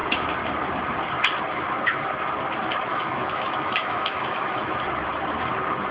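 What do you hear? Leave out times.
Homemade copper-coil alcohol jet stove burning with a steady hiss under a frying pan. Sharp pops now and then from the eggs and bacon frying in it.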